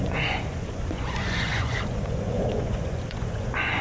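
Steady low wind rumble on the microphone over open water, with a few short, soft hissing sounds and one small tick.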